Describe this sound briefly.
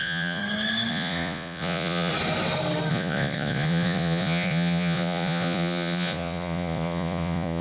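Opel Astra hatchback driven hard around a cone course: the engine revs up and down with the gear changes while the tyres squeal through the turns.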